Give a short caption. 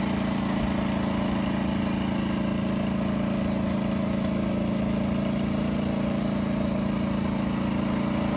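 Small portable inverter generator's engine running steadily with an even drone, under load from an electric mite-treatment vaporizer.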